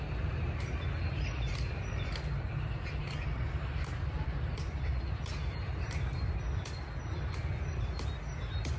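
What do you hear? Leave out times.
Pine branches being chopped, cracked and broken off by hand: scattered sharp knocks and snaps.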